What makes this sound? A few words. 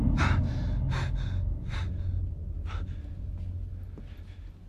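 rumble and gasps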